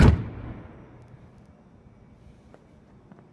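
The rear liftgate of a 2009 Hyundai Tucson being closed: a lighter knock, then a loud slam a fraction of a second later that rings out briefly.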